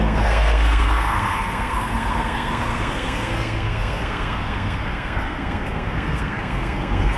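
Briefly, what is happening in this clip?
Street traffic noise.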